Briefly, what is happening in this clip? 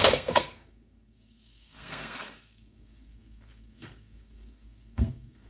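A metal cooking pot clattering against the electric stovetop as it is gripped with a cloth and dragged forward.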